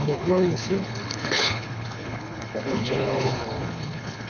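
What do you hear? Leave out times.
A flock of sheep bleating in a pen.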